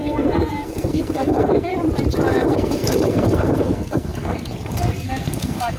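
Speech: an elderly woman talking, over a low wind rumble on the microphone.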